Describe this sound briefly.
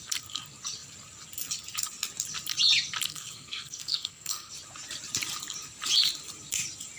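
Sparrows chirping in short, scattered calls while feeding among shelled peanuts, with sharp clicks and taps from the shells being pecked.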